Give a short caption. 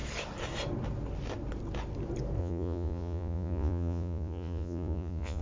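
Close-up chewing of mouthfuls of rice and pork curry eaten by hand, with scattered wet mouth clicks and smacks.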